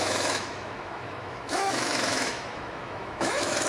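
Pneumatic impact tool hammering in short bursts, three of them under a second each and about a second and a half apart.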